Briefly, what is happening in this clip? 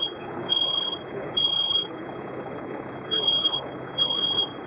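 Smoke alarm sounding its evacuation pattern, set off by smoke from a trash-can fire: high beeps in groups of three, two groups in all, with a pause between them. Under the beeps is a steady rumble from an idling fire truck engine.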